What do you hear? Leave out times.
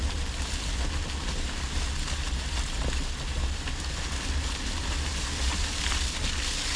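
A vehicle on the move.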